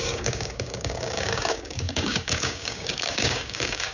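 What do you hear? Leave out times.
Plastic courier pouch crinkling and tearing as it is slit open with a small cutter and peeled off a cardboard box.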